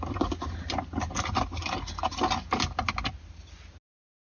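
Irregular small clicks and rattles of metal parts being handled, as of a hand tool and screws at the dashboard. The sound cuts off abruptly into dead silence about four seconds in.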